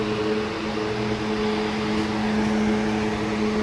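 Steady machine hum: a low drone with a few higher tones over a light hiss, unchanging, with no cutting or strikes.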